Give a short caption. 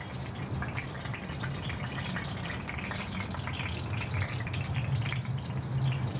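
Hot oil sizzling steadily as sliced plantains fry, with many small pops and crackles.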